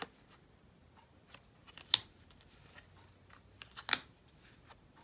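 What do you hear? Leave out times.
Linen-finish Lenormand cards being handled and flipped through.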